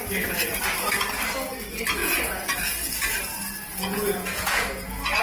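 Metal spatulas scraping, chopping and stirring food on a hot iron griddle, in repeated short strokes over a steady sizzle.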